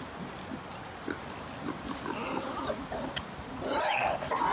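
Wild boar making soft sounds in straw, then a louder call about four seconds in.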